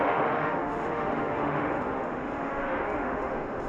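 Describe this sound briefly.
A formation of Snowbirds CT-114 Tutor jets, each powered by a single J85 turbojet, flying past in a steady jet roar.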